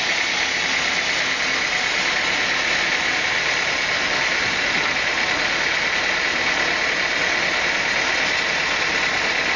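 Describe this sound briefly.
Band sawmill running and cutting through a teak log: a steady machine noise with an even high whine from the blade in the wood.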